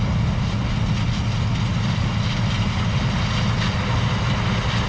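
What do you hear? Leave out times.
John Deere combine harvesting corn: its diesel engine runs steadily under load, with a steady hum of threshing and harvesting machinery.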